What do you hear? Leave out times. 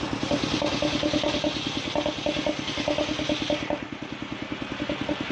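Engine-driven circular saw table running steadily, its large blade ripping bayur (wadang) wood planks into rafters, with the cutting noise swelling during a few passes. Wooden knocks and clatter of boards being handled.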